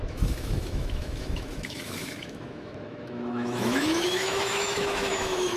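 Water running into a sink, then an electric hand dryer starting up about three and a half seconds in. Its motor whine rises quickly in pitch and holds steady over a strong rush of air.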